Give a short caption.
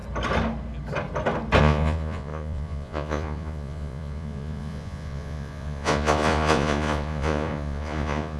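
Tracked excavator's diesel engine running steadily under load while its steel bucket scrapes and drags across dirt and brush.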